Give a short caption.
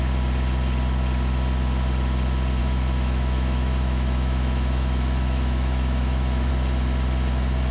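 Kubota BX23S compact tractor's three-cylinder diesel engine running steadily at raised RPM to power the backhoe hydraulics.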